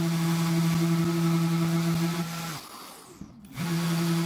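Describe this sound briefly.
Random orbital sander running steadily with a humming whine and the hiss of abrasive on plexiglass, sanding the sheet's frosted surface and edge.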